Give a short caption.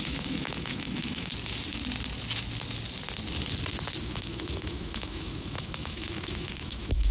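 Wood fire crackling with many sharp pops.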